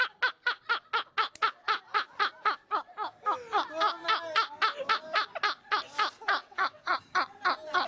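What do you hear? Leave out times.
Two men laughing hard.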